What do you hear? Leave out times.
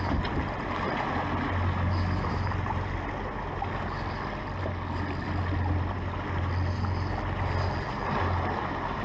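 Suzuki outboard motor running with a low steady hum while the boat moves, with water washing past the hull and wind buffeting the microphone.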